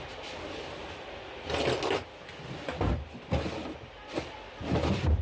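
Handling noise at a workbench: a few irregular clunks and rustles as things are picked up and moved, the loudest near the end.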